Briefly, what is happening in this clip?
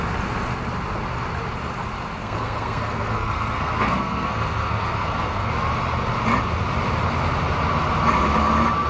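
Large Schlüter diesel tractors driving slowly past one after another, their engines running steadily.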